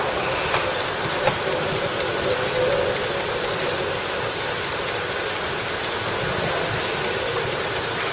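Steady faint hiss and hum of room noise, with a few faint light clicks, the clearest about a second in, as a nail polish brush and its glass bottle are handled.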